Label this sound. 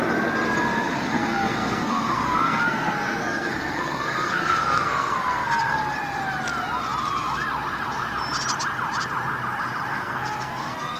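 siren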